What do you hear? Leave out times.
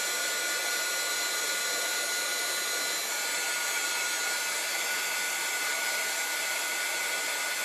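Craft heat gun running steadily on high: a constant hiss of blown air with a thin, unchanging whine over it.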